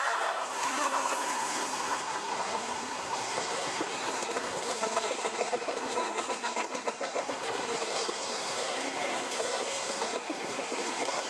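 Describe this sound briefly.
Diesel freight locomotive's Nathan P3 air horn blowing for a crossing: several chord blasts.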